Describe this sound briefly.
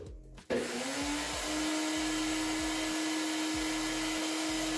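NutriBullet personal blender blending egg replacer with warm water. After a couple of sharp clicks.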